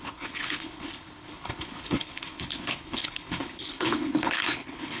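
Tools and small parts being handled off-camera: scattered small clicks and clinks, with a busier cluster of sharper clicks about four seconds in.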